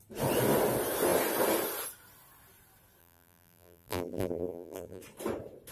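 Electric drill running in one burst of under two seconds, drilling at the galvalume gutter on a steel roof frame. After it comes a run of sharp metallic knocks and clatter as the galvalume sheet is handled and pressed into place.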